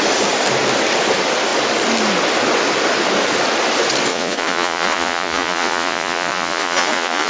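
Shallow stream running over a stony bed: a steady rush of flowing water. About halfway through the sound cuts out for an instant and resumes a little louder.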